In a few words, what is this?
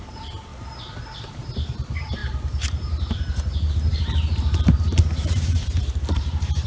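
bird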